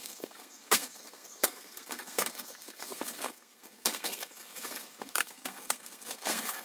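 Dry banana leaves and straw crackling, with an irregular run of sharp snaps and cracks, the loudest about half a second in.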